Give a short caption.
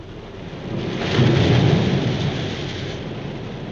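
Sea surf.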